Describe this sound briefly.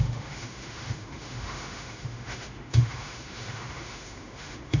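Hands tossing and squeezing sauced bibim-guksu noodles and greens in a stainless steel bowl: wet squelching with many soft low thumps.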